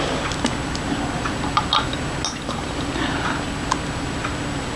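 A handful of small, sharp metallic clicks, spaced irregularly, as a small screwdriver tip works at a tiny screw in a Kodak Retina I camera's top plate. The screw is glued in and won't come loose.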